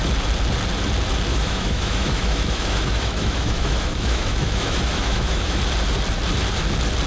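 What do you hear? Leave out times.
Torrential rain drumming on the roof and windscreen of an old kei car, heard from inside the cabin, over a steady low rumble from the car. It is loud and even throughout.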